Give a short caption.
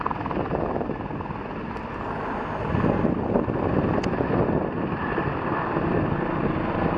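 A firefighting helicopter's rotor beating steadily as it circles low.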